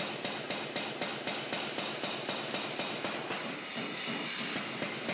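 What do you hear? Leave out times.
Blu Max 110 power hammer forging a red-hot bar.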